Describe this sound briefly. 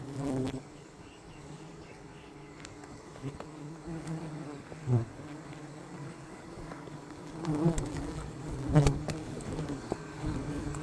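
A giant honey bee colony on its open comb buzzing: a dense, continuous low hum that swells and fades, broken by a few sharp knocks.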